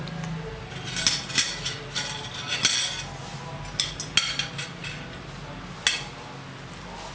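A fork and plastic seasoning sachets clinking and tapping against a glass plate, a run of irregular sharp strikes lasting about five seconds. A steady low hum runs underneath.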